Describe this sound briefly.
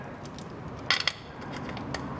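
Small metallic clicks and clinks of steel pan bolts being threaded by hand into a Chevrolet Cruze manual gearbox oil pan.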